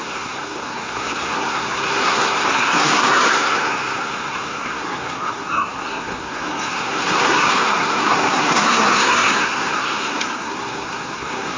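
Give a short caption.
Ocean surf: waves breaking and washing in.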